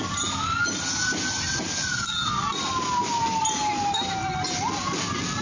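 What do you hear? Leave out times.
A wail siren going up and down in slow cycles.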